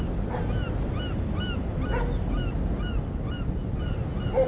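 Outdoor ambience: a small bird chirping over and over in short, evenly spaced notes, with a few louder short animal calls now and then. A low steady hum comes in near the end.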